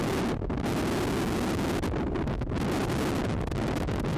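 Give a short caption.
Loud, steady, muffled rushing of water recorded underwater through a camera housing as the snorkeler swims.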